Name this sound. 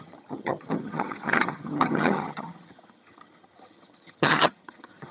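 footsteps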